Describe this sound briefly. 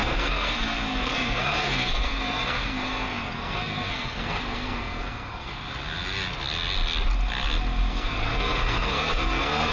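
Motocross bike engine revving hard, its pitch climbing and dropping again and again as the throttle is worked on and off.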